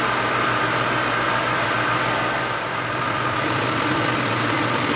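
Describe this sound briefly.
Metal lathe running, its spindle turning a metal workpiece against a cutting tool: a steady mechanical hum with several steady tones, shifting in tone a few times as the cut goes on.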